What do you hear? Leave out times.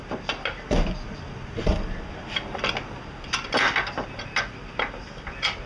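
Irregular metal clinks and knocks as a stuck bolt is worked loose from a car's power steering pump mounting bracket.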